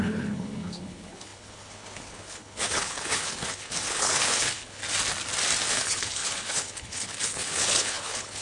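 A cat meows once near the start. Then plastic cling film crinkles and rustles for several seconds as it is peeled off a ball of cookie dough.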